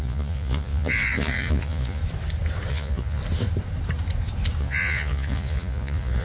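A bird calling twice, once about half a second in and again about four and a half seconds in, over scattered soft clicks of hands working rice on steel plates.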